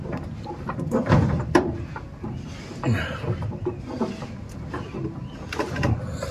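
Chickens clucking now and then, over scattered clicks and rustles of an insulated wire being handled and fed toward the terminal block of a three-phase electricity meter.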